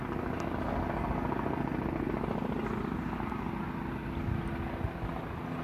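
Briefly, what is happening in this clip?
Small helicopter flying overhead: a steady rotor and engine drone that swells and eases as it moves across the sky.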